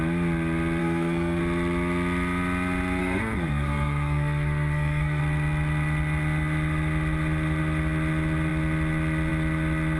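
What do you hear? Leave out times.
Racing motorcycle engine heard from a tail-mounted onboard camera at speed.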